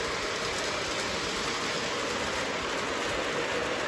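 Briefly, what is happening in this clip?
Lionel O-gauge model trains rolling along three-rail track with a steady rumble.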